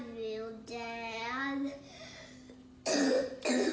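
A child's voice making long, sliding wordless sounds for about two seconds, followed near the end by two loud coughs about half a second apart.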